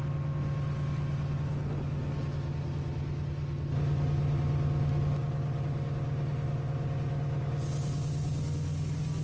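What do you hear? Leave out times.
Diesel train's engine running steadily while standing at a station platform.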